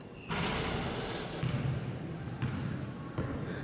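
A basketball bouncing on an indoor court floor, a few separate thuds over a steady hall noise.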